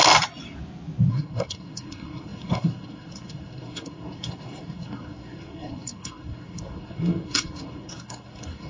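Gravel and small pebbles clicking and scraping faintly and irregularly as a small plastic toy car is pressed into a pot of gravel, after a brief loud clatter right at the start.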